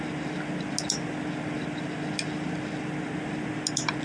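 Computer mouse clicks while navigating menus: a pair about a second in, a single click near the middle and another pair at the end, over near silence with a faint steady hum.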